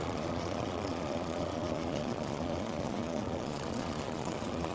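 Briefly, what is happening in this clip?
Steady city street traffic noise.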